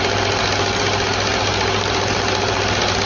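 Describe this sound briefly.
Film projector running.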